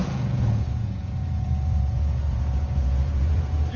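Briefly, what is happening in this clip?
Chevy S10's swapped-in 350 V8 idling with a steady low rumble through its freshly fitted exhaust, quiet.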